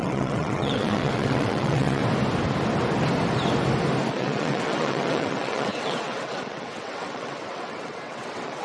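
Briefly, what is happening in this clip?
Steady rushing of water and wind on the microphone.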